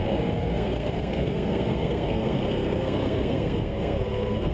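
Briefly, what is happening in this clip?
Go-kart engine running at racing speed, heard from the kart itself, its revs rising and falling through the corners over a steady rumble.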